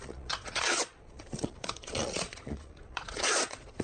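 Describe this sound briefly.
Plastic packaging crinkling and rustling in short irregular bursts, with a few light clicks, as squishy toys are packed into a parcel.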